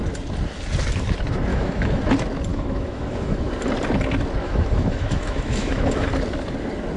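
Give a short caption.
Wind buffeting a mountain bike rider's camera microphone, mixed with the constant rumble and rattle of the bike over a rough dirt trail.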